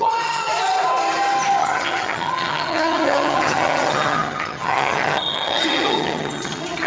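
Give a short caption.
Basketball being dribbled and bounced on a gym court while players and the bench call out, in the reverberant space of a large indoor hall.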